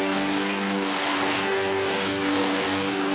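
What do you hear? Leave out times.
Honda HR194 push lawn mower's engine running steadily at full throttle while mowing grass.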